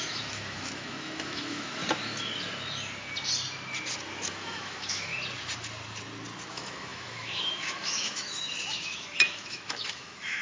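Small birds chirping over a steady low hum of street traffic, with scattered light clicks and taps, the sharpest about two seconds in and near the end.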